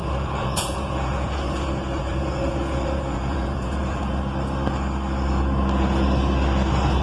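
Dubai Metro train running along its elevated track, heard from inside the carriage: a steady low rumble and hum, with one sharp click about half a second in, growing louder about five and a half seconds in.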